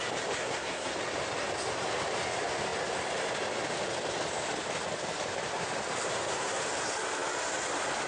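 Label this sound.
freight train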